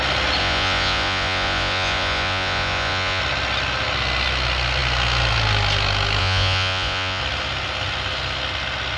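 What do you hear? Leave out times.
FIAT 640 tractor's diesel engine running steadily under load while it pulls a cultivator through the soil.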